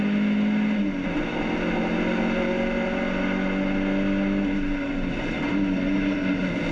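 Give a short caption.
BMW 2002 racing car's four-cylinder engine at full race pace, heard from inside the cabin. Its pitch climbs through each gear and drops back at each change, several times over. The driver is short-shifting to spare an engine that is running hot.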